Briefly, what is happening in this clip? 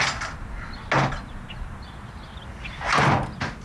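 A door being opened and banged shut.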